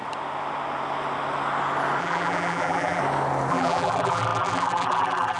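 A sharp click at the start, then a vehicle passing on the highway: road noise swells for a few seconds, peaks about halfway and slowly fades, over a low engine hum that drops slightly in pitch as it goes by.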